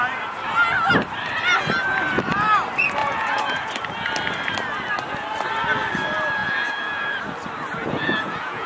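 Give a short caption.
Distant shouts and calls of rugby players and sideline spectators on an open pitch, several voices overlapping.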